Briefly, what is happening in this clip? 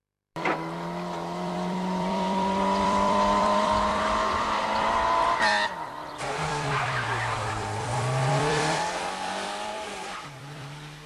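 Lada rally car engine running hard at high revs.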